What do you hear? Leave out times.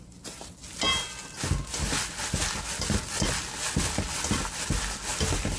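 Hands in disposable plastic gloves kneading dried radish strips with chili powder in a stainless steel bowl: crinkling of the gloves and squishing of the radish.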